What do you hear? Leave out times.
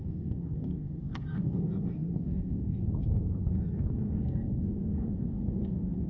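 Wind buffeting the microphone, a heavy low rumble throughout.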